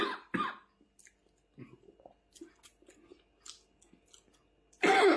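A man chewing a mouthful of steamed potato dipped in soybean paste: soft, wet mouth sounds and small clicks. A few words are heard at the start, and a loud burst of voice comes near the end.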